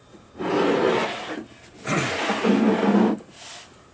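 Plastic Castle Grayskull playset scraping across a tabletop as it is turned around, in two long scrapes of about a second each.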